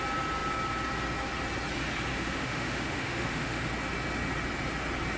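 Friction welding machine running: a steady mechanical hum and hiss with faint high whining tones over it.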